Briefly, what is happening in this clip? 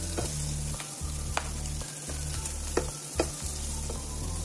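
Pork belly, onions, garlic and tomato sizzling in a frying pan as a wooden spatula stirs them.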